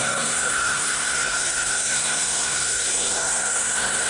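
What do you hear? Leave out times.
Blade mCP X micro RC helicopter's electric motor and rotor whining at a steady pitch.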